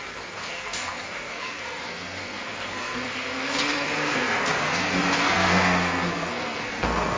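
A motor vehicle's engine passing by, growing louder through the middle and then fading, over faint background noise, with a single click about half a second in.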